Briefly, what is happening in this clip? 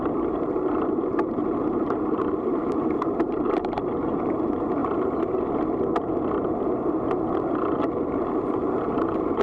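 Steady wind and tyre noise from a bicycle ridden along a gravel path, with many small clicks and rattles scattered through it.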